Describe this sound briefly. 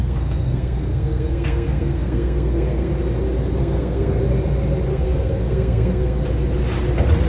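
Hitachi traction elevator car travelling up the shaft.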